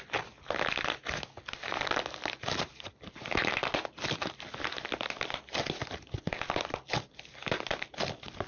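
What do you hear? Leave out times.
Thin dried plaster shell over soft clay cracking and crunching as hands squeeze it. After a short hush come a few separate cracks.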